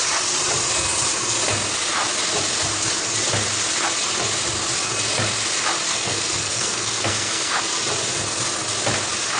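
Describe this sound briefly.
Paper food-tray forming machine running, pressing PE-coated paper into trays.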